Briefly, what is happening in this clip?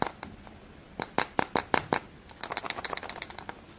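Thin foil wrapper being crinkled and peeled by hand off a chocolate surprise egg. Short crackling bursts and quick clicks come first.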